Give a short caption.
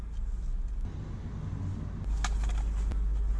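Car running, heard from inside the cabin.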